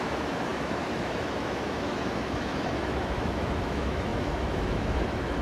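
KuMoYa 443-series inspection electric railcar running slowly along the platform track: a steady rush of running noise, with a low rumble growing stronger in the second half.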